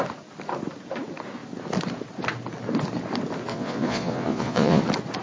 Ames, IA, USA - Backpack going to class
23 September, 11:57